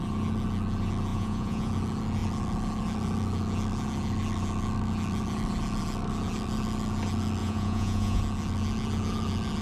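A boat's outboard motor running steadily at trolling speed, an even drone that does not change.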